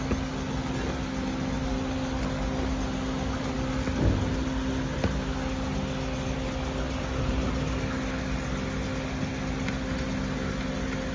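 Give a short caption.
Steady machine hum with a constant low tone throughout, and a few light metallic clicks as a screwdriver works the screws of a CPU fan heatsink on a motherboard.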